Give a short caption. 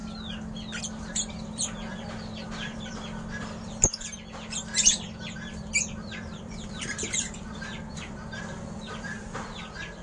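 Lovebirds chirping in an aviary: a steady stream of short, falling chirps.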